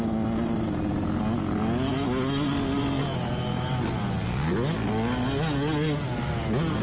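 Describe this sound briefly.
Yamaha YZ125's single-cylinder two-stroke engine running hard on a motocross track, its pitch rising and falling over and over as the throttle opens and closes.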